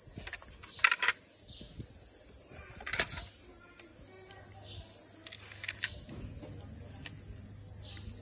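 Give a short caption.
Scattered sharp clicks and taps from hands handling diecast metal toy cars, with the small doors clicking open and shut.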